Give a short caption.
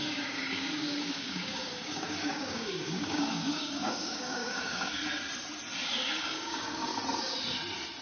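Oxy-fuel gas cutting torch hissing steadily as it cuts through a steel drum.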